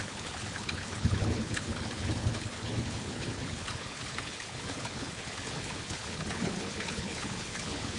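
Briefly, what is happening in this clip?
Steady rain falling on pavement and standing water during a thunderstorm, with rolling thunder in several long, low rumbles that swell and fade.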